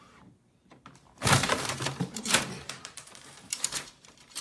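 Inkjet printer printing a page: its print head and paper feed run with a rapid clatter of clicks, starting about one and a half seconds in and stopping just before the end.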